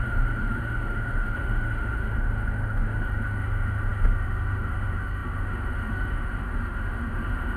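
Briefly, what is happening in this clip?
Motorcycle riding on the road, its engine and road rumble steady.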